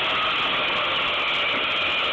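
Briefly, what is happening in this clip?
Flatbed tow truck's loading machinery running loud and steady while a wrecked Škoda saloon sits on the tilted bed.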